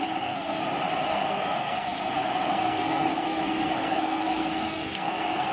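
A 1979 Hitachi CV-95N commercial tub vacuum cleaner's 800-watt motor running steadily with a constant whine. The rush of air in the hose shifts a few times as the hose and wand are moved.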